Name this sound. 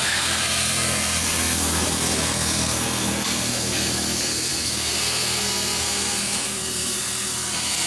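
RC excavator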